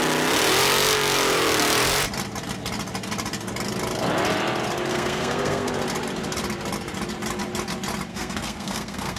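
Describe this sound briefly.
Drag-racing engines revving, their pitch rising and falling repeatedly as they accelerate.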